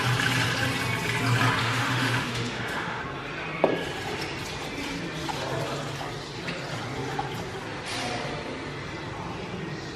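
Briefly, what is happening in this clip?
Kitchen tap running into a bowl as pearl millet is rinsed, the water swirled and tipped out.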